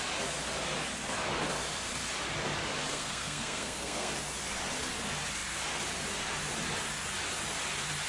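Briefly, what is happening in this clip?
High-pressure washer jet spraying onto the wood-and-metal slatted floor of a livestock truck body: a steady hiss of water, with a low steady hum underneath.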